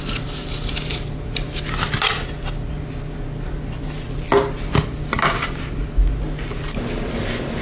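Box cutter blade scoring through black poster board, then the cut pieces of board being handled and laid on the table, with a few sharp clacks.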